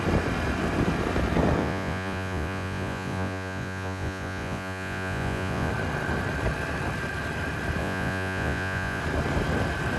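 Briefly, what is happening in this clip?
Yamaha Grizzly 450 ATV's single-cylinder four-stroke engine running steadily under way.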